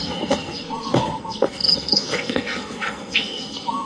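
Birds chirping on and off with short calls and quick trills. A sharp click comes a little over a second in, followed by a few lighter clicks and taps.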